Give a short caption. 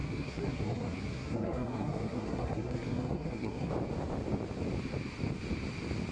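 Roar of muddy floodwater pouring over a wide waterfall in spate: a loud, steady, deep rumble with hiss on top. Wind buffets the microphone.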